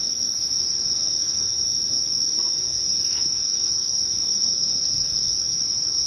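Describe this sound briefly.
Steady, unbroken high-pitched chorus of night-singing insects.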